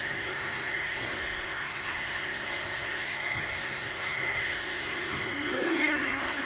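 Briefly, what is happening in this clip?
Electric air pump running steadily as it blows air into an inflatable pool, a constant motor whine over a rush of air.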